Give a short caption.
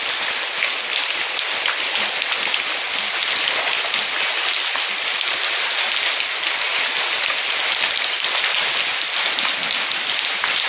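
Heavy rain falling steadily on flooded pavement and leafy trees, a dense, even hiss of drops with no let-up.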